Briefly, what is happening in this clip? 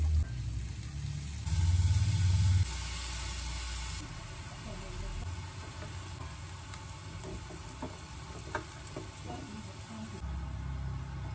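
Onions and garlic frying in oil in a non-stick pan, a steady sizzle while a silicone spatula stirs them, with a few sharp clicks along the way.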